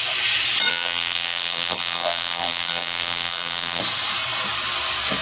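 Beef skin with onion, ginger and green onion sautéing in oil in a wok: a steady sizzle, with a spatula stirring and scraping and clicking against the pan now and then.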